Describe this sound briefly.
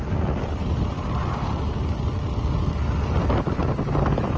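Mondial Wing 50i scooter's 50cc fuel-injected engine running steadily at a cruise of about 44 km/h, with wind buffeting the microphone.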